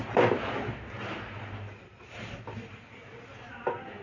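A sharp knock about half a second in, then about a second of rubbing and handling noise and a small click near the end, as an electricity submeter is screwed tight onto its mounting board.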